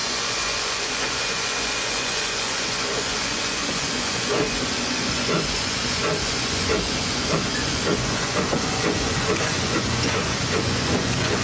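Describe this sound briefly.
Brighton Terrier 0-6-0 tank steam locomotive no. 32678 working a train, heard from the carriage just behind it: a steady hiss of steam and exhaust over running rail noise.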